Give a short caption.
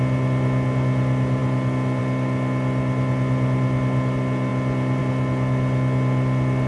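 Steady electrical mains hum with many overtones.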